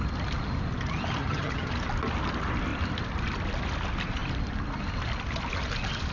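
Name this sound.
water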